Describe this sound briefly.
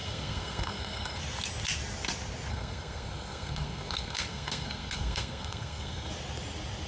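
Sharp plastic clicks from a gold toy pistol being worked by hand.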